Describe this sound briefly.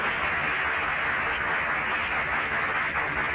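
A crowd applauding, steady and unbroken.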